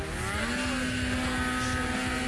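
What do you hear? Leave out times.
Polaris RMK 900 snowmobile's two-stroke engine revving up and down several times under load as the sled pushes through deep powder snow.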